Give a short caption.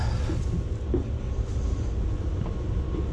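Steady low mechanical hum of HVAC equipment running, with a few short rustles and knocks.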